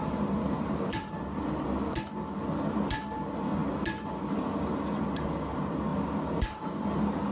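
Hand hammer striking a small punch held on red-hot steel on an anvil, stamping a random dot texture: six sharp metallic strikes about a second apart, the last after a longer pause. A steady hum runs underneath.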